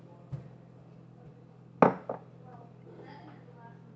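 A single sharp knock about halfway through, a small thump before it, then faint murmured voice, over a steady low hum.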